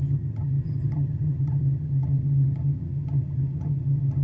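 Chinese diesel parking heater starting up: its fuel dosing pump clicks steadily about twice a second over the steady hum of its blower fan, pulsing fuel to the burner during the ignition cycle.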